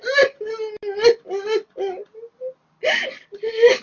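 A woman crying hard: broken, high-pitched whimpering sobs, then two long, ragged breaths near the end.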